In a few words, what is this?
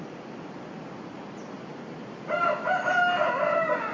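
rooster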